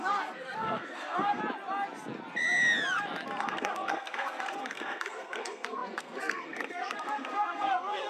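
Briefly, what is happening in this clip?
Many voices shouting and calling over one another, from players on the field and spectators along the sideline.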